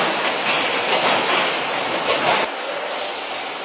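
Fast-Baler 500 baling machine and packaging line running: a loud, steady mechanical noise with a hiss that swells now and then. About two-thirds of the way in it drops abruptly to a quieter, steadier noise.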